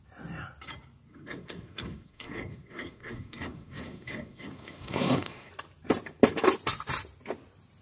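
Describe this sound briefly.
Hand tools clicking and clinking on metal while a drum-brake backing plate is bolted onto the truck's axle: a run of small quick clicks.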